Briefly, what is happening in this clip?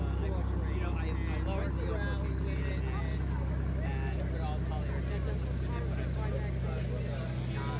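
A steady low engine hum runs under indistinct background voices of people talking.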